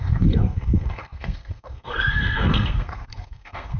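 A horse whinnies briefly about two seconds in, with low rumbling thuds before it.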